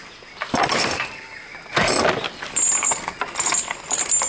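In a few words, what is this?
door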